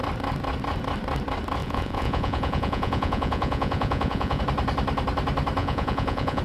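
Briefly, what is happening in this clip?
Small road roller's diesel engine running, a steady rapid clatter over a low hum.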